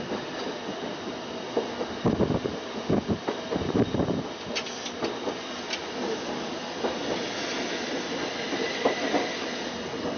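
Fukui Railway 770-series tram running on street track, heard from the cab: a steady rumble, with a run of wheel knocks over the rail joints about one and a half to four seconds in and a short high hiss about four and a half seconds in.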